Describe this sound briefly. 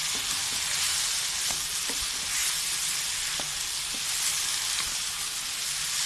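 Beef pieces sizzling in hot oil in a karahi while being stirred with a wooden spatula, with a few light taps of the spatula on the pan.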